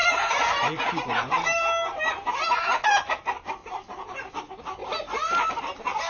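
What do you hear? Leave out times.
A flock of caged Kadaknath chickens clucking, with roosters crowing among them.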